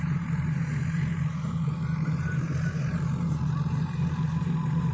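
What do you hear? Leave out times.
Swaraj 744 tractor's three-cylinder diesel engine running steadily under load as it pulls a PTO-driven straw reaper through wheat stubble.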